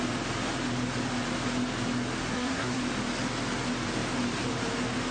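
A motorboat's engine running steadily under way, a constant hum over the rush of wind and water.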